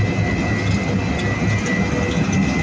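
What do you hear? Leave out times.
Limestone grinding plant in operation, the YGM1620 high-pressure suspension grinding mill and its conveyors running: a loud, steady, dense machine noise with low hums and a high whine, and now and then a faint rattling tick.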